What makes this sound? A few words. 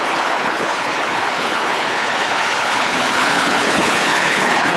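road traffic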